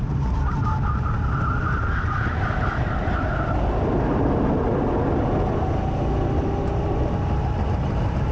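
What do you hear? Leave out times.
Two-seater go-kart driving on a track, heard from on board. A heavy, steady wind rush on the microphone runs under the kart's motor, whose pitch rises and falls gently with speed.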